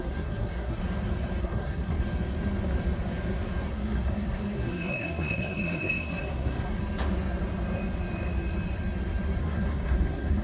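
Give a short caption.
Empty covered hopper cars of a long freight train rolling steadily past: a continuous rumble of wheels on rail, with a few brief, faint high squeals now and then.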